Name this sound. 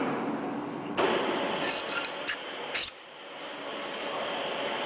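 metal parts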